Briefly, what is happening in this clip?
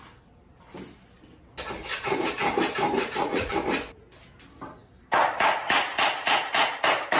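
Pine boards being worked by hand: two runs of quick rhythmic scraping strokes.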